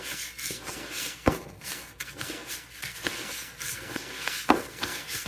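A hand kneading trout chow mixed with egg yolk in a bucket: gritty rubbing and scraping of the crumbly feed against the bucket wall, with two sharp knocks about one and a half and four and a half seconds in.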